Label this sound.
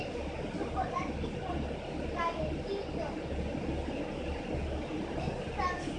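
bus engine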